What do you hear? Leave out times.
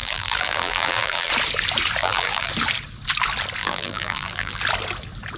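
Shallow water sloshing and splashing as a person wades through it and gropes in the mud by hand.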